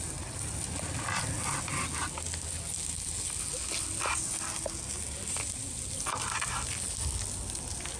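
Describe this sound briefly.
A cleaver knocking on a wooden cutting board: a few irregular sharp knocks.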